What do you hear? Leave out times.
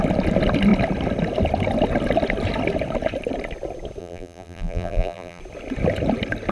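Water in an underground river sloshing and gurgling, in two stretches.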